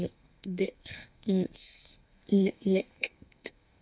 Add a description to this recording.
El cuestionamiento y el secuestro del lenguaje son los temas que se abordan a través de la instalación de esta Deads Drops de sonido. Entre la ciudad de Rennes y Barcelona los archivos sonoros contenidos en estas Dead Drops constituyen un medio de comunicación mediante el uso de un lenguaje abstracto, incluso de un nuevo lenguaje, como Isidore Isou en su obra «tratado de valiente y de eternidad» O Guy Debord explorando el secuestro cerca de los letristas. En la dead drop se encuentra la elocución de las consonantes de la descripción del proyecto. Esto lleva a una discusión entre las dos ciudades mediante un diálogo de puesta en abismo a la sonoridad absurda que apela a la noción de repetición y de absurdo.